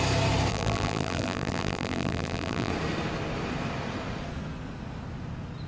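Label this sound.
car engine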